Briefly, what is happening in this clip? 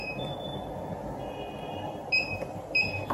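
Key-press beeps from a Balaji BBP billing machine's keypad: about a dozen short, high beeps at irregular intervals as figures are keyed in, some in quick runs of three or four.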